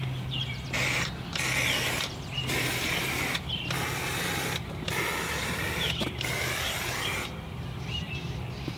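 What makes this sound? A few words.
spray paint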